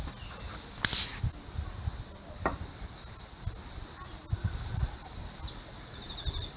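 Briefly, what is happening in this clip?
Insects buzzing in a steady, high-pitched drone.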